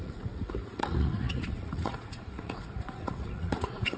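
Tennis racket striking the ball on a serve about a second in, followed by several more sharp ball hits and bounces on a hard court.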